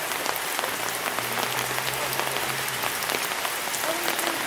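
Steady rain falling, with many separate drops ticking. A low steady hum runs for about two seconds around the middle.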